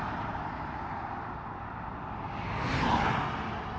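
Highway traffic noise: a vehicle passes at speed about three seconds in, its tyre and engine noise swelling and then fading over steady road noise.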